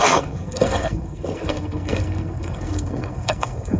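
A person drinking from an aluminium drink can. A loud slurping sip comes about a quarter second in, then quiet swallowing, and a short breathy exhale near the end.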